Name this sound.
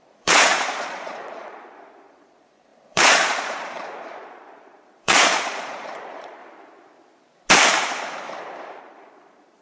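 pistol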